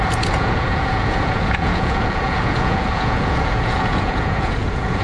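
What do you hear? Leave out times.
Steady rumble of wind over the microphone with tyre noise from a bicycle on the move, under a constant hum of several steady tones.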